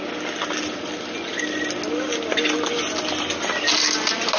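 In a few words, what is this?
nuts and wrench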